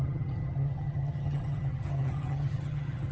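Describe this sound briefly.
Motorcycle on the move at a steady speed, its engine and wind rumble loud and low.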